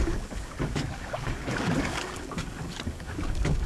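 Wind buffeting the microphone and sea slapping against a small open boat, broken by scattered knocks and clicks, the loudest a knock at the very start.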